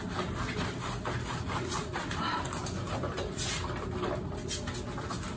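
Hands scrubbing shampoo lather into a small dog's soaked curly coat: soft, irregular wet rubbing of foam and fur.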